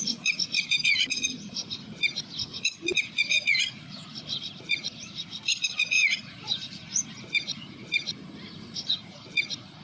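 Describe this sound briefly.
Red-wattled lapwing calling over and over, in quick runs of sharp, high notes.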